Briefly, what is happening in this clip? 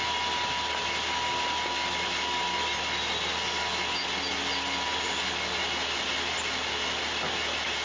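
1993 BMW E30 convertible's engine idling steadily.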